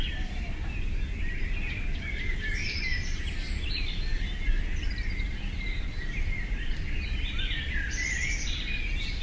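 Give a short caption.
Small birds chirping and twittering over a steady low background rumble.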